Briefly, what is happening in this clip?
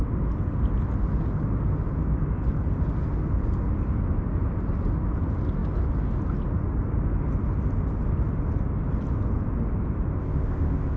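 Steady low rumble of outdoor background noise, unchanging in level, with faint scattered ticks above it.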